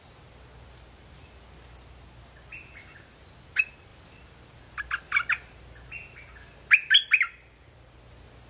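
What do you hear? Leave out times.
Merbah lekir bulbul calling as a trapping lure.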